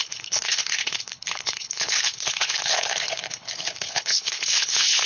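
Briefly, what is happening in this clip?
Foil Pokémon trading card booster pack wrapper being torn open and crinkled by hand.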